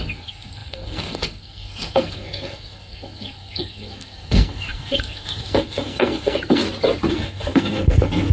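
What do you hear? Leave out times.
Chickens clucking, mixed with irregular sharp knocks and clatter.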